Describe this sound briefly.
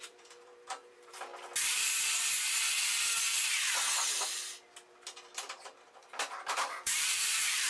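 Stick (arc) welding with E6011 rods on AC.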